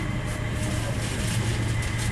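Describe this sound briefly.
A Southeastern electric commuter train running, heard from inside the carriage as a steady low rumble.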